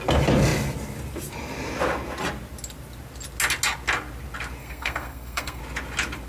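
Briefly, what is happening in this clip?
Irregular metal clunks, knocks and rattles as a steering column and its power-steering motor housing are pushed through a floor swivel and fitted to the column mount.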